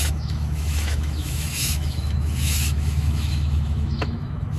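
Fingers turning a loosened drain bolt out of a car's oil pan, making a series of soft rubbing strokes over a steady low hum.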